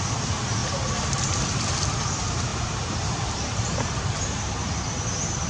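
Steady rumbling background noise with no single clear source, with faint high chirps now and then.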